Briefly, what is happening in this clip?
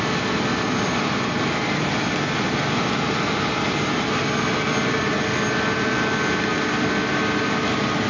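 Chinese-made cotton carding machine running steadily, its motor, belt and chain drives and rollers making a continuous mechanical noise with a constant hum.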